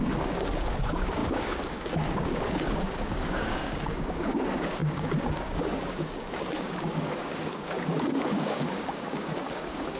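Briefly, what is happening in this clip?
River current rushing and splashing around a kayak's hull through choppy water, with scattered paddle splashes.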